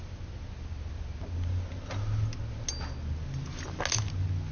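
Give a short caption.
Steel coil spring foothold trap being handled: scattered metal clicks and chain rattles as its levers are compressed and its jaws worked open.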